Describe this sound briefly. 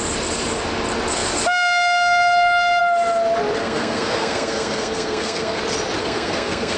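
Freight train approaching and passing close by.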